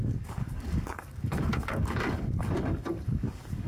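Footsteps crunching on gravel as several people walk up to the car, with the hood being unlatched and lifted, amid irregular knocks and low rumble.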